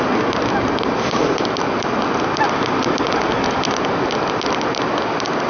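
Small sticks and twigs crackling and popping as they burn in a stainless steel secondary-combustion (wood-gas) camp stove: irregular sharp pops, several a second at times, over a steady rushing noise.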